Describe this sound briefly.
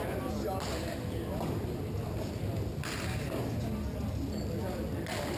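Hockey game on a plastic sport-court rink: scattered knocks of sticks and puck over indistinct players' voices.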